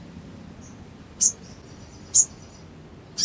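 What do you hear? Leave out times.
Male olive-backed sunbird calling.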